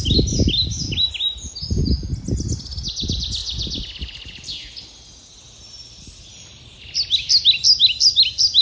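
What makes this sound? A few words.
bird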